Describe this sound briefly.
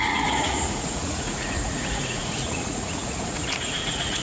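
Outdoor ambience by a pond: a steady background hiss with a thin, high-pitched whine running under it. A few brief rustles or knocks come through, one early on that has a short pitched part.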